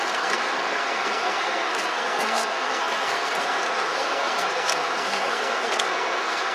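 Shallow river water rushing steadily over a gravel and cobble bed, with scattered faint ticks of small splashes.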